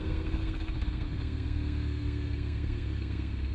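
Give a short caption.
Ducati Monster 795's air-cooled L-twin engine heard from the rider's seat, pulling through the gears.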